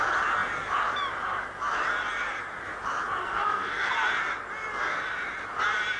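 A large flock of crows calling together, many harsh calls overlapping into a continuous din that cuts off abruptly near the end.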